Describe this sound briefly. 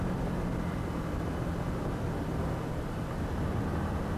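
Yamaha MT-15's 155 cc single-cylinder engine pulling in fifth gear, heard from the rider's seat.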